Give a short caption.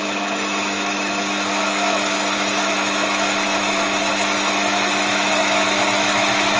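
A 200 W DC treadmill motor belt-driving a lathe milling attachment's spindle, running up in speed as its speed controller is turned up: the whine rises in pitch and gets louder through most of the stretch, the spindle going from about 800 to about 1280 rpm. A steady hum sits underneath.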